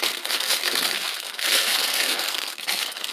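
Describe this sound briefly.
Plastic bag crinkling loudly as soybean sprouts are pulled and shaken out of it into a mesh strainer.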